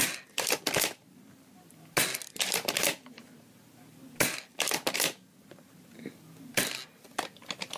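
Shotgun-style BB gun fired at point-blank range into an iPod shuffle: four sharp cracks about two and a half seconds apart, each followed by a quick run of smaller clicks.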